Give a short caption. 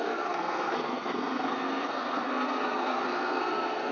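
BMW G310R's 313 cc single-cylinder engine and exhaust running under way at low to moderate road speed. The engine note rises and falls several times with throttle changes.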